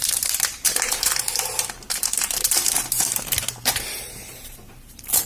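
Foil trading-card pack wrapper crinkling and tearing as it is handled and opened, dense for about four seconds, then one short crinkle near the end.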